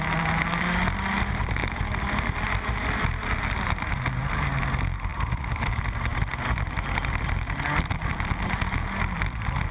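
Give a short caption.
Rotax Max 125cc single-cylinder two-stroke kart engine at racing speed, heard from on board, its revs dropping and climbing again several times as it is driven through the bends.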